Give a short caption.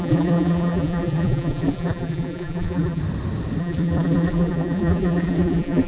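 Sonified NASA Voyager recording presented as the sound of Neptune: a steady low rumbling drone with a hiss above it and a few faint held tones.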